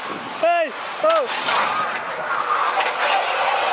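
A man gives two short exclamations while riding a spinning ride. They are followed by a loud, steady rushing noise of air and motion over the microphone as the ride turns.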